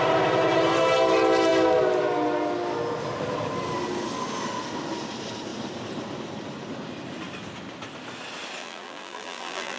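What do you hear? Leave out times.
Diesel freight locomotive's air horn sounding a chord close by.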